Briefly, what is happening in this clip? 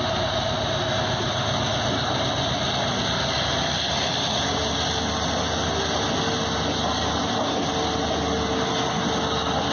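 WDP4D diesel locomotive, with its EMD 16-cylinder two-stroke engine, accelerating hard as it pulls a passenger train away.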